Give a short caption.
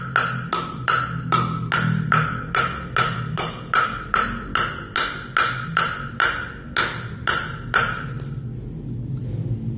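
A table tennis ball bounced over and over on the bare wooden face of a Butterfly Viscaria Arylate-Carbon blade.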